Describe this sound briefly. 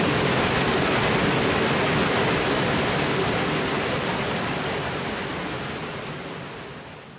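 Water mill's jet spraying onto a horizontal water wheel and rushing out through the stone tailrace: a steady, dense roar of falling and splashing water.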